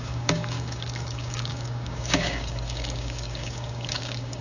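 A utensil stirring creamy linguine in a skillet: faint wet stirring sounds, with two light knocks against the pan, about half a second in and a little past two seconds in. A steady low hum runs underneath.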